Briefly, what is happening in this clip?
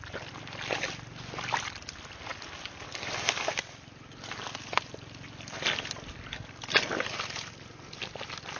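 Hands scooping and churning thick wet mud and muddy water, making irregular squelches, slaps and splashes.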